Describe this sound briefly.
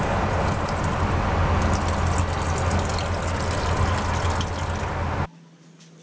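Water running from an airliner lavatory's push-button faucet over the steady low drone of the aircraft in flight.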